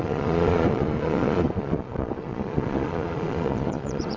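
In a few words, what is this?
truck engine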